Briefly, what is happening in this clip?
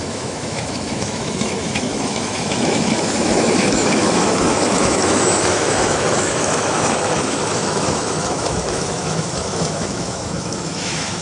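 A Heljan OO-gauge Class 47 model diesel locomotive and its wagons running along model railway track, a steady whirring rumble of motor and wheels on rail.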